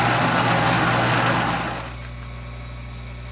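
Drill press running with its twist drill cutting into a metal bar, a dense hiss for about two seconds; then the cutting stops and the motor runs on with a steady low hum.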